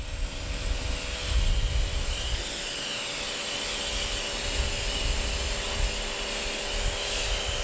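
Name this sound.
power tool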